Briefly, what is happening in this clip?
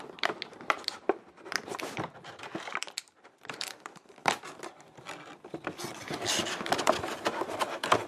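Plastic packaging crinkling and rustling, with irregular clicks and scrapes as plastic toy pieces are handled.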